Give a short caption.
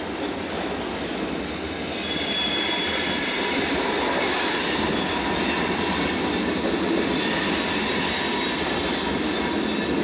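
Freight cars (covered hoppers and tank cars) rolling past: a loud, steady rumble of steel wheels on the rails, with faint high wheel squeals now and then.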